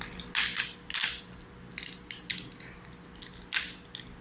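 Ratchet joints of an Icarus Toys Getter Arc die-cast action figure clicking as its arms and legs are posed: a string of sharp, irregular clicks.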